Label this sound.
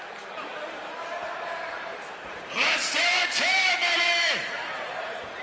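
man's voice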